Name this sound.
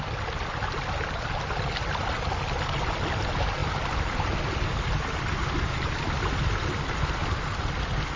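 running water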